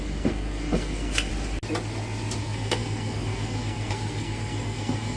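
Steady electrical hum of running pond pumps, with a few light clicks. About two seconds in the hum drops out for an instant and returns with a different, slightly throbbing tone.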